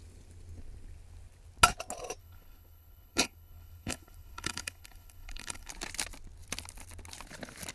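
Camp cooking gear and a packet being handled by hand: a sharp knock about two seconds in and another a second and a half later, then several seconds of crinkling and rustling.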